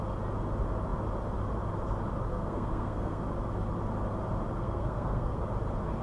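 Steady, dull background noise, even in level throughout, with most of its energy in the low and middle range and none of the rise and fall of speech.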